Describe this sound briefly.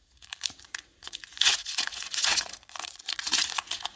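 Foil wrapper of a Hidden Fates Pokémon booster pack being torn open and crinkled by hand. There are two stretches of tearing and crinkling.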